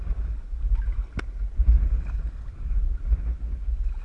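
Wind buffeting a GoPro Hero's microphone, a low gusting rumble, with one sharp click about one and a half seconds in.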